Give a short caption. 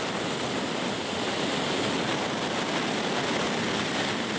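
Steady wind rushing over a camera microphone during flight under a ram-air parachute canopy.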